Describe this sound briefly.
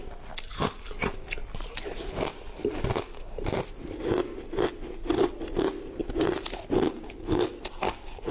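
Crushed ice being chewed close to the microphone.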